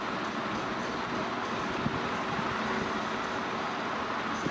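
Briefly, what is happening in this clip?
Steady road noise from a moving car: tyre roar, engine hum and wind, heard from inside the car, with a few small ticks.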